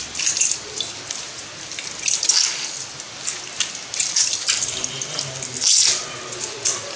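Wet squelching of mozzarella curd and water splashing and dripping in a steel bowl as hands squeeze the water out of the curd and stretch it in hot water. The sounds are scattered and short, with the loudest splash about six seconds in.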